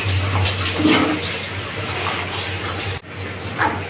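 Thick tomato and vegetable soup simmering in a pan while a steel ladle stirs it: soft bubbling and sloshing over a low steady hum, which breaks off abruptly a little past three seconds in.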